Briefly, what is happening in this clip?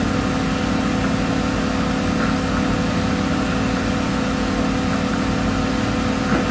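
Steady mechanical hum with an even hiss, unchanging throughout: background machine noise in the room.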